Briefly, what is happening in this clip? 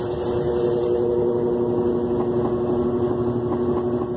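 Brastemp BWL11 top-loading washing machine in its spin cycle, the basket whirring steadily.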